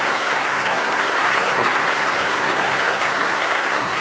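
Large theatre audience applauding steadily, a dense even clapping.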